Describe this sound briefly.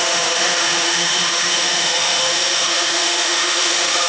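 IdeaFly Mars 350 quadcopter's motors and propellers humming steadily as it descends to land.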